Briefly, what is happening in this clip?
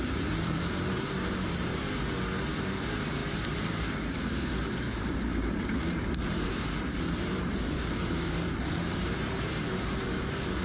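Street stock dirt-track race car's engine heard loud from inside the cockpit under racing, its pitch rising and falling repeatedly as the driver gets on and off the throttle through the turns.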